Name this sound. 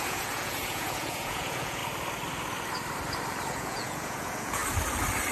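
ambient noise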